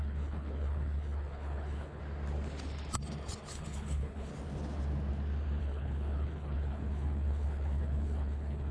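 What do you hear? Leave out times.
Fishing boat running at speed on its outboard motor: a steady low rumble of wind buffeting the microphone over the engine and the rush of water along the hull.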